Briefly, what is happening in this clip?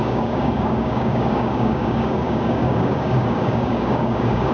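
Twin GE F414 jet engines of an F/A-18 Super Hornet held at full power on the carrier catapult just before the cat shot: a loud, steady rumble.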